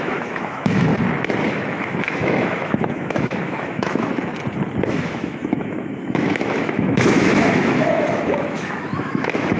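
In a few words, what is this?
fireworks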